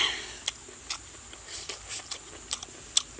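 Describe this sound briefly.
A person eating with their fingers: wet chewing and lip-smacking clicks.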